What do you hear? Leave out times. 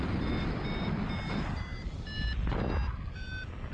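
Paragliding variometer beeping in a steady run of short beeps.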